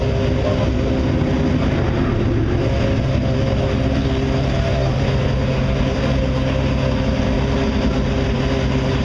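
Ferrari 458 Italia GT2 race car's V8 idling steadily while warming up, an even note with no revs.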